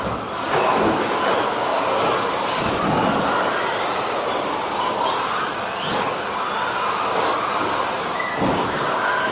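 Several 13.5-turn brushless electric RC stadium trucks racing on a carpet track, their motor whines rising and falling as they speed up and slow down. A few sharp knocks come through, near the start, about two and a half seconds in and near the end.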